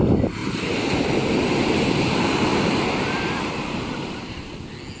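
Sea surf washing up a sandy beach: a steady rush of breaking waves that fades off over the last couple of seconds.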